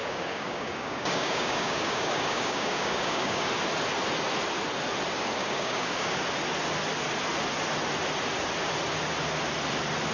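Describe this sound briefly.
Flood-swollen river rushing: a loud, steady roar of water that jumps in level at several cuts.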